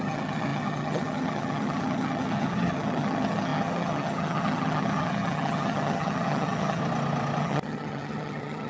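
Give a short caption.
Heavy 30,000-lb-capacity forklift's engine running steadily under load as it carries a 65,000-lb railcar body.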